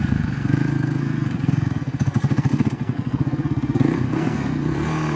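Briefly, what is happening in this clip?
Sport quad (ATV) engine revving under load as it climbs a rutted dirt trail, its pitch rising and falling with the throttle.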